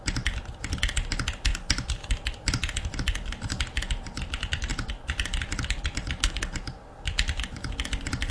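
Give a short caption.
Typing on a Bakeneko65 custom mechanical keyboard (aluminium case, O-ring mount, carbon-fibre plate, lubed Cherry MX Black linear switches): a steady run of clacky keystrokes.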